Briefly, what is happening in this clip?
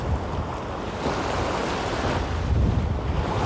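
Small sea waves breaking on a sandy shore and washing up the beach.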